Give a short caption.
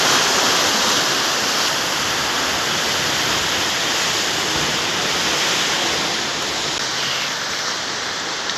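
Steady rushing noise of sea surf washing against the rocky shore.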